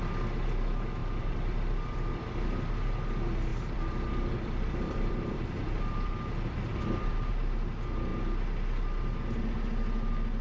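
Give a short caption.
Kenworth T880 dump truck's diesel engine running, heard from inside the cab as a steady low rumble. Over it a high beep repeats at an even pace, like a backup alarm.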